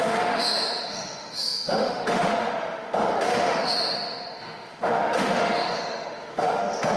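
Softraquet rally: the ball struck by racquets and smacking off the wall and floor, sharp hits coming in quick groups of two or three, each ringing out in an echoing hall. Short high squeaks sound between the hits.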